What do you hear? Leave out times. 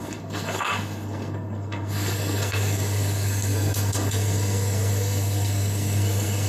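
LG direct-drive washing machine running a 60 °C cottons wash.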